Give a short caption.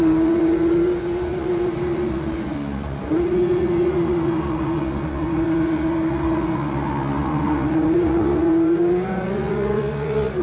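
Porsche 992 GT3's naturally aspirated flat-six at high revs on track, heard from inside the cabin.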